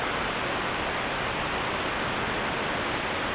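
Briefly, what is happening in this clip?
Steady hiss from the trail camera's own microphone.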